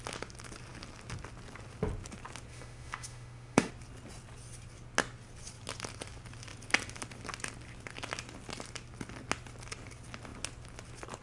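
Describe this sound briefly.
Hands crushing and crumbling blocks of dyed chalk: irregular crisp snaps and crackles of chunks breaking, with the soft hiss of loose powder, over a faint steady low hum.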